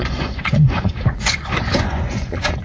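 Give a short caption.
Someone biting and chewing a boiled corn on the cob: faint, scattered crunches and mouth clicks.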